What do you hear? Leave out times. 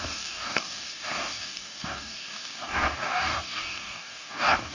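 Scattered clicks, knocks and short scrapes of skis and ski poles on packed snow.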